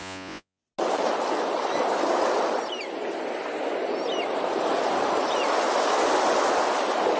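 The sound cuts out completely for a moment about half a second in. A loud, steady rushing noise then follows, with three short high chirps about a second and a half apart.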